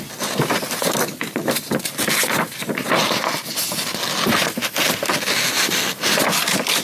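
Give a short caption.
Handling noise: irregular rustling, taps and scrapes.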